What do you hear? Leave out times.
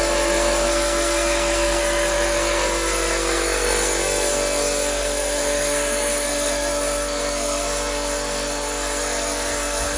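Spray-painting rig at work: a steady motor hum from the spray gun's air supply under the hiss of the gun spraying etch primer.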